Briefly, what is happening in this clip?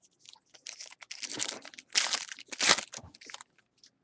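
A foil trading-card pack wrapper torn open and crinkled.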